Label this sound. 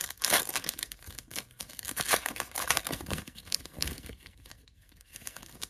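foil wrapper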